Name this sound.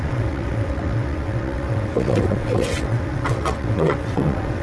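soldering work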